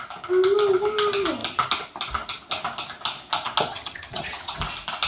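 Quick sticky clicks and taps, several a second, from hands squishing and mixing slime in plastic bowls while glitter is shaken from a small tube. A short hummed note from a child's voice comes about half a second in.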